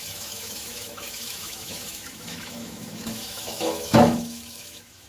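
Tap water running into a stainless steel kitchen sink as the sink is wiped down with a sponge. A single short, loud knock with a brief ring comes about three and a half seconds in.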